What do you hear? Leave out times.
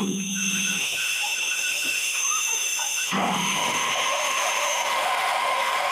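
Metal lathe running, spinning a driveshaft yoke in its chuck: a faint, steady machine hum.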